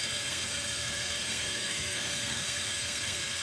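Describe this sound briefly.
Tsugami CNC turning centre machining brass parts.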